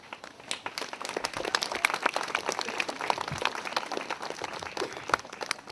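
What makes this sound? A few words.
crowd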